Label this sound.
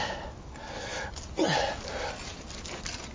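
man grunting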